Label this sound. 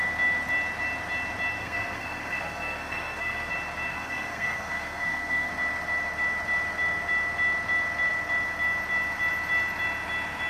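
train horn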